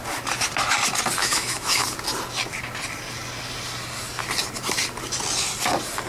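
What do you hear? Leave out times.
Hands handling an album's photobook and turning its glossy pages: soft paper rustles and light taps.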